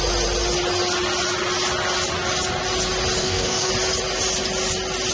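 Bottle cap making machine running: a steady mechanical noise with a constant hum, and metal caps rattling as they churn in the rotating feed hopper.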